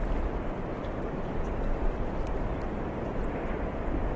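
Outdoor ambience of wind and water: a low rushing rumble that rises and falls in gusts, with a few faint ticks.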